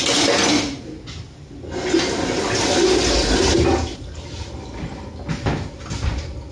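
Water running for about two seconds, a steady rushing hiss, with a shorter rush at the very start. A couple of soft knocks follow near the end.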